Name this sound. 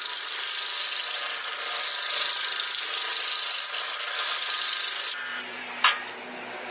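wood lathe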